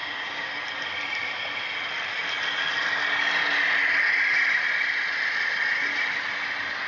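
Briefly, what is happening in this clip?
Model freight train rolling past on the layout track: a steady running rattle of small wheels and cars with light clicking.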